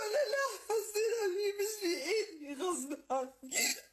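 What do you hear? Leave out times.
A woman talking in a high, wavering voice that slides up and down in pitch, with whimpering, close to crying.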